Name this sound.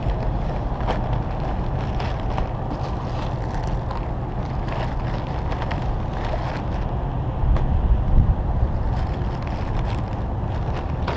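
plastic bag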